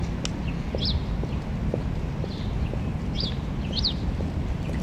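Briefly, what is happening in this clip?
Hooded crow pecking at a piece of raw chicken on icy snow: soft, irregular beak taps.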